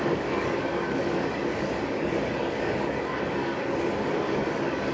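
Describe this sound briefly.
Flatcars and tank cars of a CN manifest freight train rolling past at steady speed: a loud, even rumble of steel wheels on the rails.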